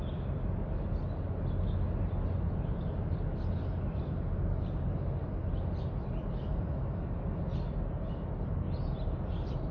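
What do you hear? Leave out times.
Steady low outdoor rumble with small birds chirping on and off throughout.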